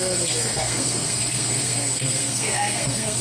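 Low background talk from several people in a room, over a steady low hum, with one sharp click about two seconds in.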